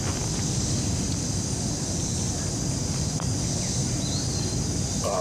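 A single sharp click of a putter striking a golf ball, about three seconds in, over a steady high hum of insects.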